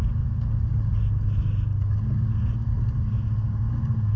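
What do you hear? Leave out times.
Snowmobile engine running at a steady cruise, heard from the rider's seat, its pitch dipping and rising slightly a few times as the throttle changes.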